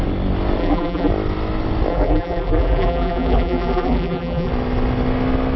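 Motorcycle engine running at a nearly steady speed while riding, its note climbing slightly, with heavy wind rush on the microphone.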